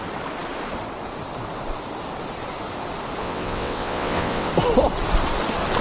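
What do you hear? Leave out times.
Whitewater rushing over a river block ramp, heard from an inflatable kayak running through it, with the odd splash.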